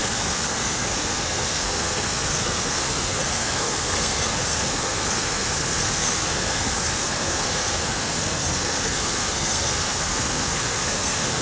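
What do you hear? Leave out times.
A swollen river pouring over a rock waterfall: a loud, steady rush of white water that starts suddenly.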